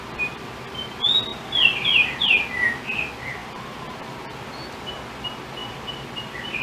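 Yellow oriole singing: clear whistled notes, loudest in a cluster from about one to three seconds in, then a run of short faint notes and a couple more whistles near the end, over a steady faint hiss.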